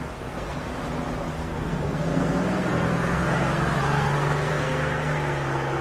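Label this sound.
electric train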